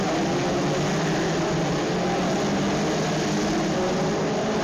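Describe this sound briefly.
BriSCA F2 stock cars racing around an oval track, several engines running at once in a loud, steady blend of overlapping engine notes.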